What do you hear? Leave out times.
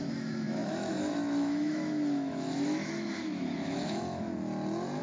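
Ford Mustang doing a burnout to heat its rear tyres: the engine is held at high revs that keep swinging up and down while the tyres spin and squeal.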